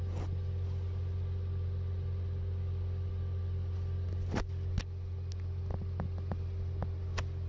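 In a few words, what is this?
machine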